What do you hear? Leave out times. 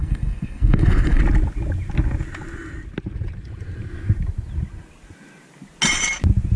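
Water sloshing and bubbling around a diver's camera as it goes under the lake surface, with loud, muffled, rumbling bursts of scuba exhaust bubbles.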